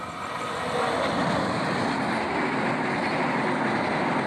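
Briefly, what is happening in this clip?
A diesel-hauled passenger train approaching and passing close by: its drone builds.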